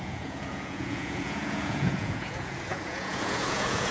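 Street traffic: a motor vehicle's engine running steadily with a low hum, growing slowly louder, with a rising hiss near the end.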